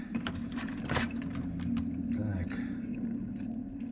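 Soundtrack of a war film playing on a television in the room: a steady low hum, faint voices, and one sharp knock or click about a second in.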